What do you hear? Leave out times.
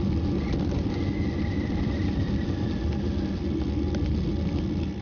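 Wind buffeting the action camera's microphone on a moving road bike, with tyre noise on rough, cracked asphalt.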